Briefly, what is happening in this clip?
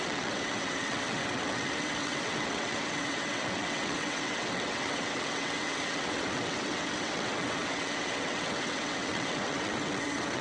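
Electric motor and pusher propeller of a Bixler 3 model plane whining at a steady pitch in flight, heard from the onboard camera with wind rushing over its microphone.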